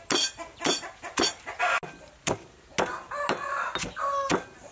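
Stone pestle pounding chilies into lemongrass paste in a stone mortar: nine even strikes, about two a second.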